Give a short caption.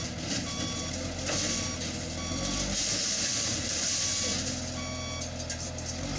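Caterpillar wheel loader's diesel engine running under load, its pitch rising and falling as it works.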